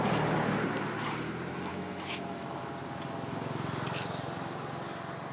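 A motor vehicle's engine passing by: a hum that swells to its loudest about half a second in, then slowly fades. A few short, faint clicks sound over it.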